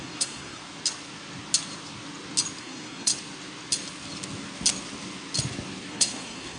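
Metal thurible (censer) clinking as it is swung during incensing, about nine sharp metallic clinks at an even swinging rhythm, roughly one every two-thirds of a second.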